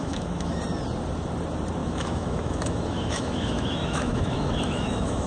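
Outdoor ambience: a steady low rumble of distant city traffic, with a few faint bird chirps and scattered sharp clicks.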